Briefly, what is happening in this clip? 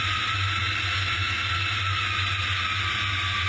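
Airliner on final approach with its landing gear down: a steady rush of jet engine noise and airflow, with a low rumble and two whining tones that drift slowly in pitch.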